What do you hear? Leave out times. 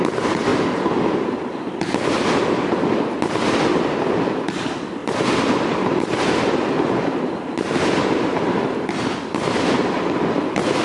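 A 138-shot consumer fireworks cake with 1.2-inch tubes firing shot after shot.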